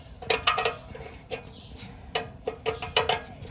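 Narrowband oxygen sensor being unscrewed by hand from a steel exhaust, its threads giving light, irregular metallic clicks with a short ring, a few a second. The sensor has already been broken loose and now turns freely by hand.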